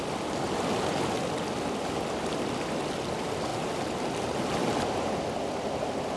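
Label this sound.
river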